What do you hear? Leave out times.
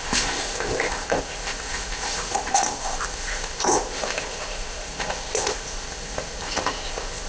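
Scattered sharp metallic clinks and knocks of a steel bar clamp being handled and fitted to a block of wood on a workbench. Two heavier thumps come late on.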